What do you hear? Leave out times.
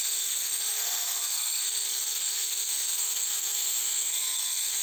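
Angle grinder with a flap disc sanding rust off a steel pipe that spins in a homemade lathe: a steady, loud grinding whine.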